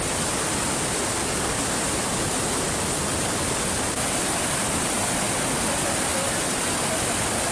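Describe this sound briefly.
Water gushing out of large pump-house outlet pipes into a channel: a loud, steady rush.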